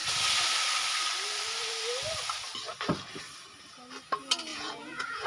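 A ground paste hitting hot oil in a kadai: a loud sizzle starts at once and dies down over about four seconds as it is stirred with a steel spoon.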